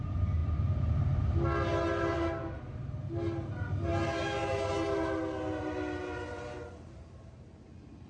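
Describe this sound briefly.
Kansas City Southern diesel locomotive's air horn sounds a series of long and short blasts, a chord of several tones, as it nears a grade crossing. Under the horn the low rumble of the engine and wheels grows louder as the train passes. The last long blast dips slightly in pitch just before it ends.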